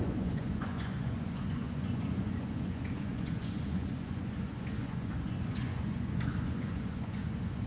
Pflügerstrasse 55, rain, regen, lluvia
regen, rain, lluvia